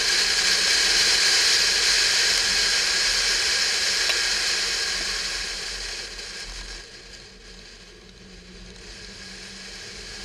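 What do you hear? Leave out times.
Porsche 911 (996) driving at speed, heard mostly as wind rushing over the camera's microphone, with road and engine noise underneath.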